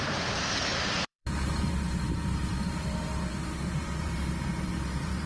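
A loud rushing hiss for about the first second, cut off abruptly. Then the heavy diesel engines of an excavator and a dump truck run with a steady low drone.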